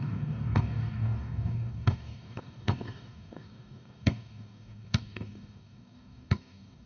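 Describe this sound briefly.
Basketball bouncing on an asphalt court.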